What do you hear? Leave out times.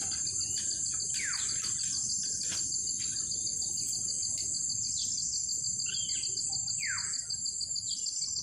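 A steady, high, pulsing insect chorus, crickets by their sound.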